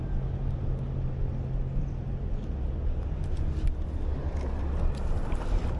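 Wind buffeting an action camera's microphone, with a low steady hum under it that drops in pitch about two and a half seconds in.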